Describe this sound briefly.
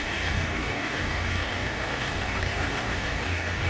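Band sawmill running and sawing a large teak log, a steady machine noise.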